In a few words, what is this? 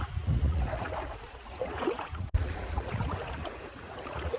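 wading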